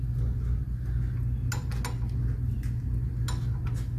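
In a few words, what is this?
hand tools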